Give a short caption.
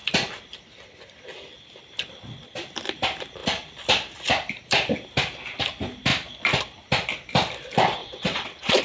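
Close-miked wet eating sounds.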